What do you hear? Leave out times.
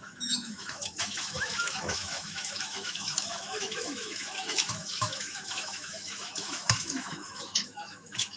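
Eating by hand: wet chewing and mouth sounds, with fingers mixing rice on a steel plate and scattered small clicks.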